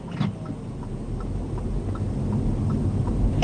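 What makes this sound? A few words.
car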